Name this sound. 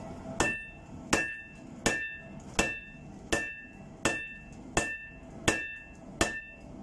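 forging hammer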